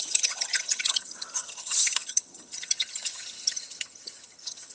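Fresh lime juice dripping and trickling into a glass measuring cup as a lime half is pressed in a plastic hand reamer, with many small clicks and crackles.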